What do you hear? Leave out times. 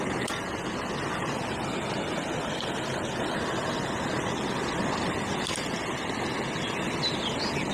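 Steady rush of water spilling through a canal lock's overflow, with a few short sharp clicks over it.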